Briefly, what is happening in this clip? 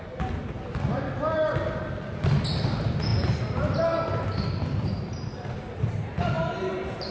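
Basketball game in a gymnasium: a ball bouncing on the hardwood court amid shouting from players and spectators, echoing in the large hall.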